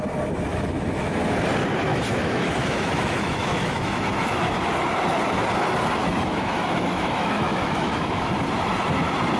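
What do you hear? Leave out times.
Container freight train headed by an ET22 electric locomotive running through at speed.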